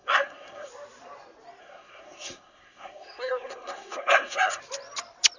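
Dogs barking and yelping in short, sharp calls, sparse at first and then in a quick cluster over the second half.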